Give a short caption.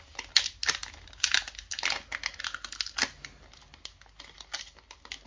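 The foil wrapper of a Pokémon TCG Crown Zenith booster pack being crinkled and torn open.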